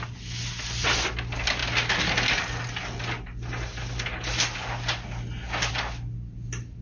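A sheet of butcher paper rustling and crinkling as it is handled and pulled up, in irregular crackles that stop about six seconds in. A low steady hum runs underneath.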